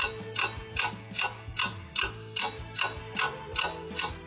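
Clock ticking steadily, about two and a half ticks a second, over low held background tones; a ticking clock used to mark waiting. The ticking stops near the end.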